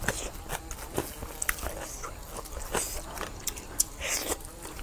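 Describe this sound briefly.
Close-up eating sounds: irregular wet chewing and mouth clicks with crisp crunches as green papaya salad and grilled chicken are bitten and chewed.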